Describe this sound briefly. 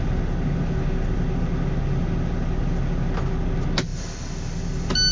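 Semi-truck's diesel engine running steadily at low speed as the rig creeps forward.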